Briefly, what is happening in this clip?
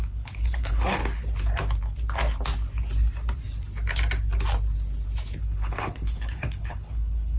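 Plastic binder pocket sleeves crinkling and rustling as the pages of a photocard binder are turned and handled, with irregular soft clicks and taps, over a low steady hum.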